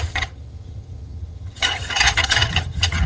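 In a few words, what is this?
dishes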